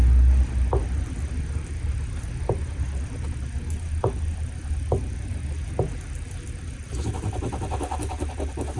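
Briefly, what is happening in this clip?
Oil pastel scratching and rubbing on a textured canvas, faint.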